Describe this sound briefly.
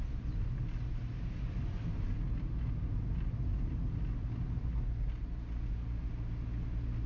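Mazda ND Roadster driving: a steady low engine hum over tyre and road noise.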